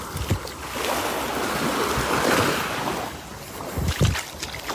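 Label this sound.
waves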